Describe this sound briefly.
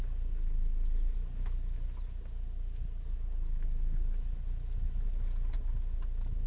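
Wind buffeting the microphone: a low rumble that swells and dips in gusts.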